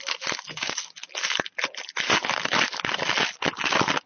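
Foil wrapper of a football trading-card pack being torn open and crinkled in the hands: a dense crackling rustle with sharp crinkles, loudest in the second half, stopping just before the end.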